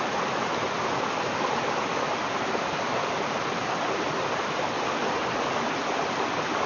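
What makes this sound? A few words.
stream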